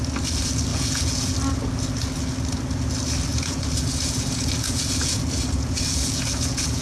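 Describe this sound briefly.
Plastic-gloved hands handling bubble wrap and washi tape.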